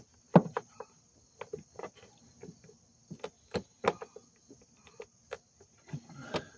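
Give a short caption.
Irregular clicks, knocks and scrapes of a hand tool and hands working on parts down behind a car engine, loosening a screw on the intake boot.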